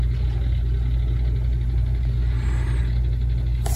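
Steady low background hum with faint room hiss, unchanging throughout. A brief handling sound comes just before the end.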